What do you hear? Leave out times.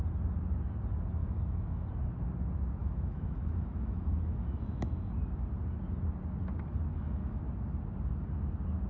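Golf wedge striking balls off range turf.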